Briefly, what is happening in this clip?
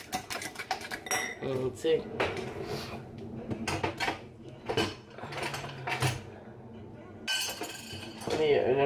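Metal spoon beating mashed banana and egg in a glass mixing bowl.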